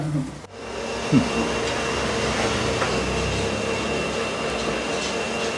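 A machine running with a steady hum and a faint high whine, starting about a second in and holding level.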